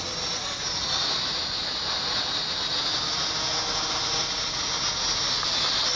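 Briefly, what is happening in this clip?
Yu Xiang 668 Q8 toy quadcopter's motors and propellers whining high overhead, the pitch wavering up and down as the throttle changes.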